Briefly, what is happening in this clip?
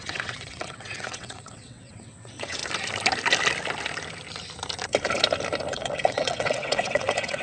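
Pomegranate and milk ice cream mixture poured from a steel mug into a plastic tray, splashing and bubbling into the liquid already there.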